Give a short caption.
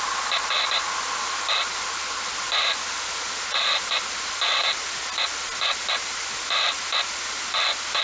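Loud steady hiss with frequent irregular crackling clicks and a faint steady whine underneath, like static.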